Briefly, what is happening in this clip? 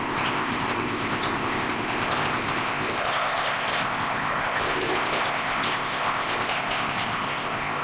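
OO-gauge model train running on Peco Code 100 track: the wheels and coaches make a steady rolling rattle, with quick clicks as they cross the rail joints.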